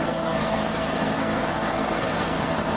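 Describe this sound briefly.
John Deere X585 garden tractor's V-twin engine running steadily as the tractor drives along.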